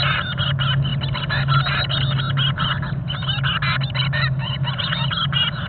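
Nearly fledged chickadee nestlings inside a nest box giving rapid, overlapping begging calls, with rustling, while an adult feeds them. A steady low hum runs underneath.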